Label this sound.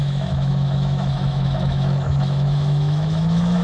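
jet ski engine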